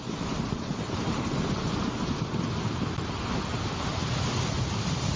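Ocean surf washing onto a beach: a steady rush of breaking waves.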